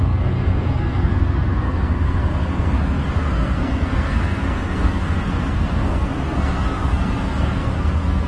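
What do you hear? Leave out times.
Road traffic at a stop: a steady low engine hum from an idling pickup truck and cars alongside, with engine pitch rising and falling as vehicles move off.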